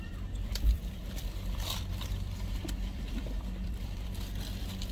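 Steady low hum of a car idling, with the crinkle of a paper food wrapper and small eating noises and clicks now and then.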